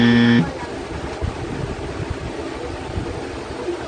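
A loud, flat, buzzing horn tone that stops abruptly just after the start, followed by low background noise.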